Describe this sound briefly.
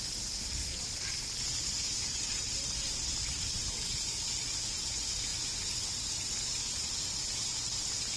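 Steady gushing hiss of running water, unchanging throughout.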